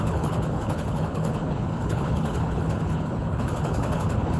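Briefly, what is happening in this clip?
Steady engine drone and road noise of a route bus heard from inside its cabin while it drives.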